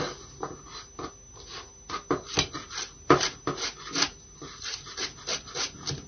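Kitchen knife chopping celery stalks on a plastic chopping board: quick, uneven taps of the blade cutting through the celery onto the board, about three a second.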